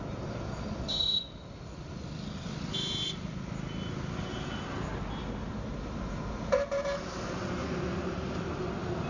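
Steady rumble of highway traffic, with short vehicle horn toots about one and three seconds in and fainter ones later. A sudden knock sounds about six and a half seconds in.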